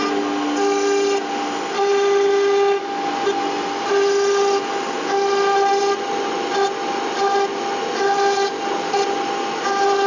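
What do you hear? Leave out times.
JCUT 1330 CNC wood router running over a wood panel: a steady spindle whine.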